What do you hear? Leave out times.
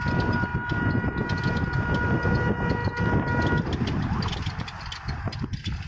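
Engine and road rumble of a moving vehicle, heard from on board.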